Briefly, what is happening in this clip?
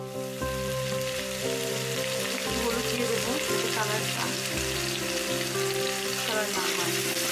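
Diced potatoes sizzling as they fry in hot oil in a metal kadai, stirred with a metal spatula that scrapes and knocks against the pan now and then.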